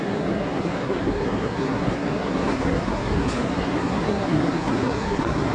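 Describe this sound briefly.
Shallow river water running over a stony riffle: a steady rush of flowing water.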